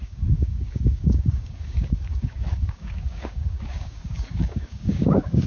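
Yearling cattle, one giving a short rising bawl about five seconds in, over a low, uneven rumble with scattered knocks.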